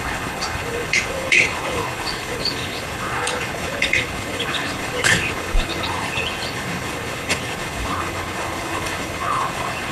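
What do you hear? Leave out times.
Sharp clicks of copper tubes being pushed into a white plastic push-fit tee fitting and the fitting being handled, about five clicks in all.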